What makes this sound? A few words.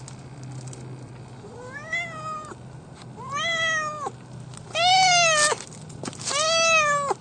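cat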